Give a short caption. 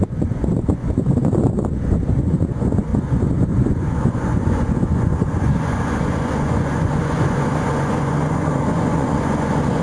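Road trains, multi-trailer trucks, driving past: the diesel engine runs steadily, growing louder as the truck comes close.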